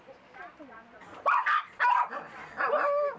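A dog barking: two short barks about one and a half seconds in, then a longer, drawn-out bark near the end.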